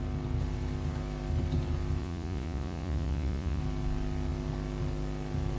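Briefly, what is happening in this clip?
Steady electrical mains hum, a low buzz with a ladder of even overtones, with faint irregular low rumbles underneath.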